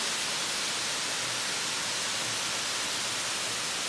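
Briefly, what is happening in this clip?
Waterfall: a steady, unbroken hiss of falling water.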